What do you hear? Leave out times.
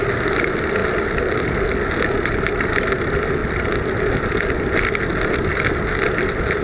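Brompton folding bicycle ridden fast on tarmac, heard through its onboard camera: wind rushing over the microphone with a steady tyre-and-road rumble and occasional small clicks and rattles.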